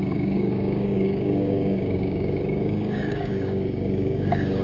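A steady engine drone, a low hum with a slightly wavering pitch, with a few short clicks near the end.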